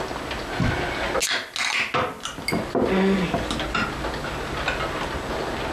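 Fingertip picking at the pull-tab of an aluminium drink can: a scatter of small, sharp metallic clicks, most of them between about a half and three and a half seconds in.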